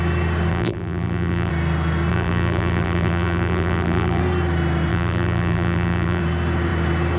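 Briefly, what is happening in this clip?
Tractor diesel engine with a cut-down exhaust running steadily under load while pulling a mounted plough through the ground.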